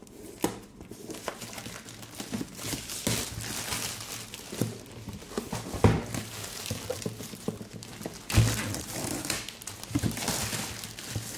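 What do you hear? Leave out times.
A power supply's retail box and packaging being handled. Scattered taps and knocks come first.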